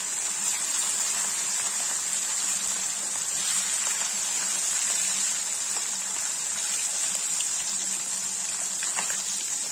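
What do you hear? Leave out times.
Fish pieces shallow-frying in mustard oil in a kadhai over a high flame.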